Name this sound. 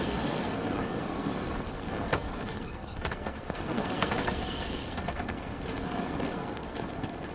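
rain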